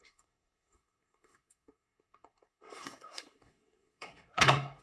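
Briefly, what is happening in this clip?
A cardboard earbud box being handled and opened on a wooden table. Scattered taps and knocks come throughout.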